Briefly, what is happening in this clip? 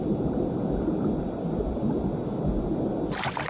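Muffled low rumble of water heard from below the surface.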